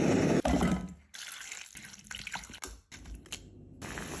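A handheld kitchen blowtorch's flame hissing steadily as it chars leeks and onion, cutting off about a second in. After that come quieter watery sounds with light clicks, from broth with the charred vegetables in a pot.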